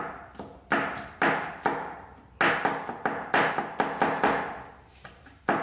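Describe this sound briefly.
Large kitchen knife chopping garlic cloves on a wooden cutting board.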